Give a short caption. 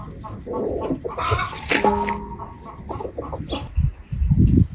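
Chickens clucking.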